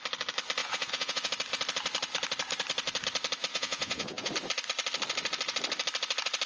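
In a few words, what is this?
paintball gun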